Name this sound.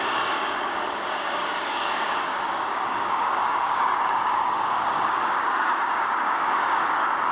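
jet engine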